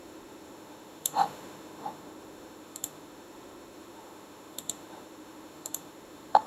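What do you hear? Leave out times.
Scattered soft clicks from a computer mouse and keyboard, a few at a time with pauses between, over a faint steady hum.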